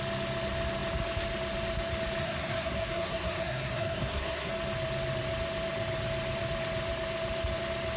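Toyota Corolla's four-cylinder engine idling steadily in park, with an even low rumble and a steady high-pitched whine.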